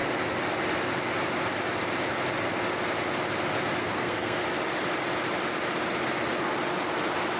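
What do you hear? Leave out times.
Multi-head computerized embroidery machines running, a loud, steady mechanical clatter of many stitching heads.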